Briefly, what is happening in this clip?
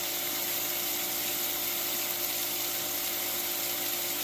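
Swimming-pool pump running: a constant machine hum over an even hiss.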